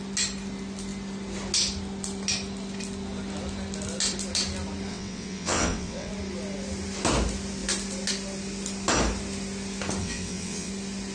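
A hand hammer striking a red-hot iron bar on a block anvil: about a dozen irregular, sharp metallic blows, the loudest ones in the middle. A steady low hum runs underneath.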